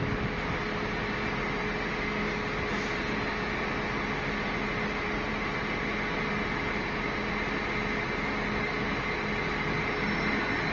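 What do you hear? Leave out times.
S-Bahn electric multiple unit moving along the platform and gathering speed.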